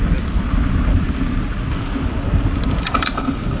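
Wind buffeting the microphone of a camera on a moving bicycle, a steady low rumble, with a brief cluster of sharp clicks about three seconds in.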